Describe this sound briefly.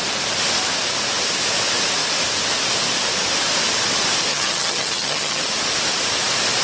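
Minoo Falls, a 33-metre waterfall, plunging into its plunge pool: a steady, unbroken rush of falling water.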